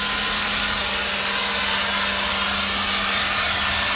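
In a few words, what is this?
leaf blower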